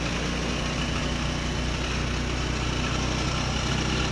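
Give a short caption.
Scooter engine idling steadily while a syringe of carbon-cleaning additive feeds into its intake hose.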